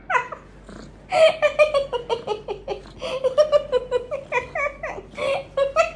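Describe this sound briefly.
A woman laughing in about four bursts of quick, high-pitched ha-ha pulses, each burst falling in pitch.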